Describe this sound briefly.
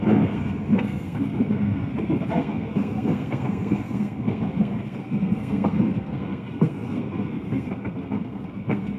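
Passenger train running along the track, heard from an open carriage window: a steady rumble with uneven clacks as the wheels cross rail joints.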